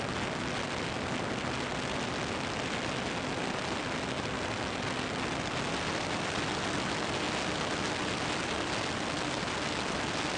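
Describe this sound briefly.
Multiplex Easy Glider Pro's electric motor and propeller running under power, heard from a camera on board the model.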